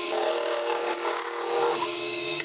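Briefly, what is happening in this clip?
Turning tool cutting wood on a running lathe.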